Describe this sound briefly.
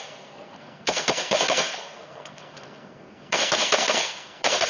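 Glock 34 9mm pistol fired in quick strings of two to four shots.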